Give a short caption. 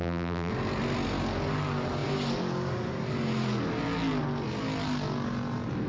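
Dirt track race cars running laps, several engines revving up and easing off over and over as they pass close by again and again.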